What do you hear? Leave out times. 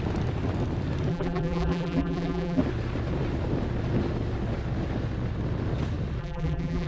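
Harley-Davidson Road Glide's V-twin engine running at a steady cruise, with wind rushing over the microphone.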